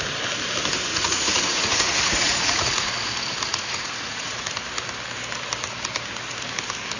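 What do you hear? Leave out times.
Kato N scale ALCO PA-1 model locomotive and its streamlined passenger cars running past on the track.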